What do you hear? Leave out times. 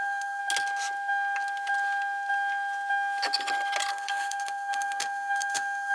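A car's warning chime dinging over and over at an even rate, the reminder for a key left in the ignition of a 2004 Lexus ES330. Over it come sharp plastic clicks and scrapes as the climate control panel is pried loose from the dash with a pick tool.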